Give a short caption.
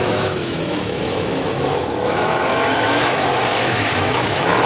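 Engines of several racing riding lawn mowers running hard as they lap the track. The mix is loud throughout, and the pitch repeatedly rises and falls as the mowers accelerate and pass by.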